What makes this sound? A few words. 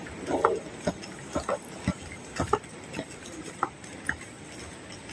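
footsteps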